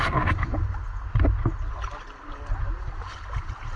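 Low rumble with a few sharp knocks and rustles: handling noise from a camera being moved close through riverside grass.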